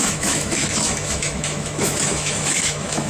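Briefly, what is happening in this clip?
Utility knife slicing through packing tape on a cardboard box: a string of irregular scratchy clicks and crackles.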